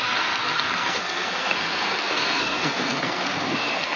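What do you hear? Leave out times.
Milwaukee M12 hatchet cordless pruning chainsaw running and cutting through a clump of small tree stems near the ground.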